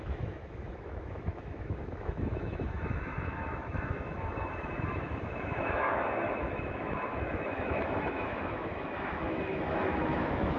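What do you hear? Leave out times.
Boeing 767-300ER freighter's twin jet engines at takeoff power as it climbs out: a high whine that slowly falls in pitch over a steady roar.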